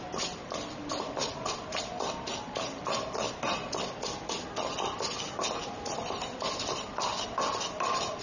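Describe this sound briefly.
Pestle grinding and scraping in a stone cobek mortar, crushing fried chillies, shallots and garlic into sambal paste.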